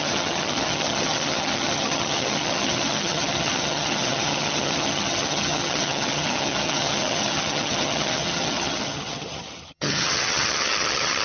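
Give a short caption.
Steady rush of a tall waterfall's water falling and splashing at the foot of a rock cliff.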